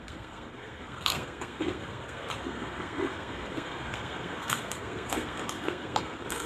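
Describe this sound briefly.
Cooked crab shells cracking and snapping as they are broken apart by hand and bitten, in sharp irregular clicks.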